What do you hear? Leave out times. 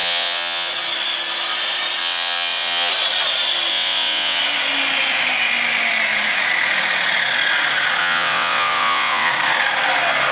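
Compound miter saw cutting mahogany at 45 degrees.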